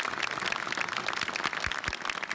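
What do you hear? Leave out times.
Audience applauding: many hands clapping, starting suddenly and holding steady.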